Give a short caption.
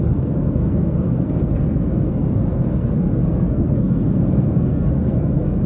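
Steady cabin noise of a Boeing 737-800 airliner in flight: an even, loud low drone of engines and airflow. Faint rustles of magazine pages being turned sound over it now and then.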